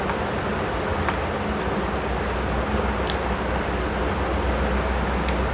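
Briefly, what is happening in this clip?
Fingers squishing and mixing curry-soaked rice, with wet eating and mouth sounds and a few sharp little clicks, over a steady hiss and low hum.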